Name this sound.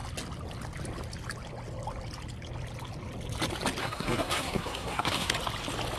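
carp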